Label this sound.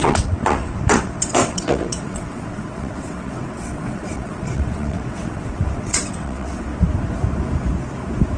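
hammer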